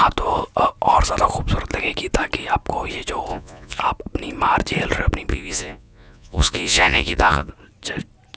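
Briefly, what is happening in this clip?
A man whispering close to the microphone, in phrases broken by short pauses, with small sharp clicks between them.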